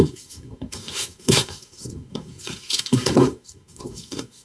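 Cardboard firework mine tubes being set down and shuffled into a row on a hard sill: a few dull knocks with scraping and rustling between, the loudest a little past three seconds in.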